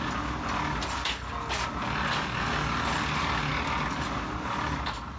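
An engine running steadily, with one sharp click about a second in.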